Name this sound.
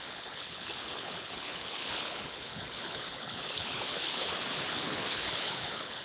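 lake waves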